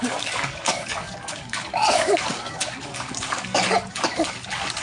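Koi splashing and churning at the pond surface as they crowd at the water's edge, with many quick, irregular splashes.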